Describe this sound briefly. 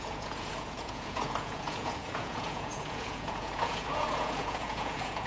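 Horses' hooves clip-clopping on gravel, with the heavy crunch of guardsmen's marching feet and the gun carriage's wheels rolling over it.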